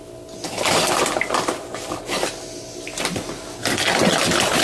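Crinkling of a chip bag being handled and reached into, a few short rustles at first, then busier crinkling near the end.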